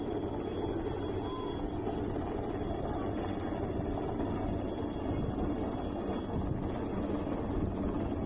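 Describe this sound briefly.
Helicopter hovering low overhead: a loud, constant rush of rotor and engine noise with a steady high-pitched turbine whine on top.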